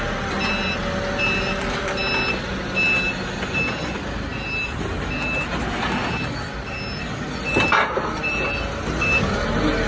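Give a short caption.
Forklift engine running and revving as it lifts and reverses with a load, its reversing alarm beeping in a steady repeated pattern for most of the time.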